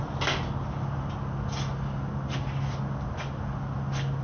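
A steady low machine hum runs under about five short, sharp clicks or taps, roughly one a second; the first, about half a second in, is the loudest. The clicks are small metal parts or tools being handled at the bench vise.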